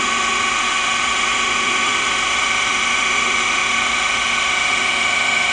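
Taft Peirce surface grinder's wheel grinding the outside of a hardened steel drill bushing turned on motorized centers: a steady whine of several tones over a light grinding hiss. It is a pass at an unchanged depth setting, with only light sparking from the contact.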